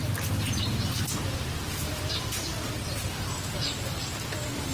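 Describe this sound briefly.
Birds chirping intermittently, short high chirps scattered through, over a low steady background rumble.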